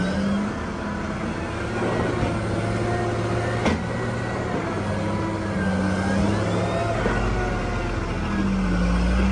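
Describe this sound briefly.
Caterpillar 990 wheel loader's diesel engine revving up and dropping back again and again as it lifts and tips its bucket.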